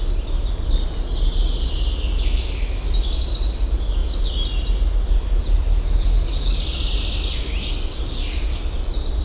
Morasko Nature Reserve, eastern border - wildboar kingdom
(bianarual) forest activity at the border of the Morasko Nature Reserve. all treas crackling as if there are releasing pockets of air. inevitable roar of various planes.